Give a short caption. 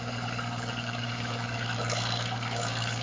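Swaraj 855 and New Holland 6500 diesel tractor engines running hard under the load of a tug-of-war pull, a steady low drone that slowly grows louder.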